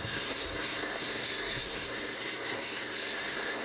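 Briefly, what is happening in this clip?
Mini bench grinder motor running at a steady speed with a constant whine, while a brass lamp part is held against its small wheel and polished.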